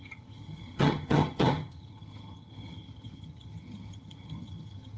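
Three quick, sharp knocks a little over half a second in, a seasoning shaker bottle being tapped against a hard surface while onion salt is shaken onto steaks.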